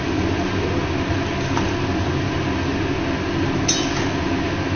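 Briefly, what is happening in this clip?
Chicken stew boiling in an aluminium pot over a high gas flame, a steady low rumble and bubbling.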